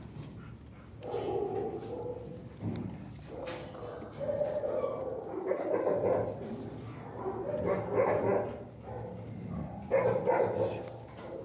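Dogs barking and whining in a shelter kennel, in about four bursts of a second or two each.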